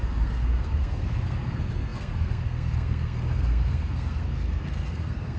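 Engine of a snow-clearing front loader running, a steady low rumble that eases about four and a half seconds in.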